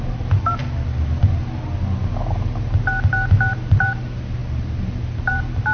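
iPhone 8 Plus keypad dialing tones: short two-tone beeps as digits are tapped in. There is one about half a second in, a quick run of four a little past the middle, and two more near the end.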